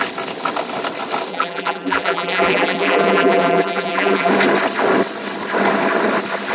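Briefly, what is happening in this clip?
Electric limited express train running: a dense, rapid clatter of wheels over the track over a steady hum.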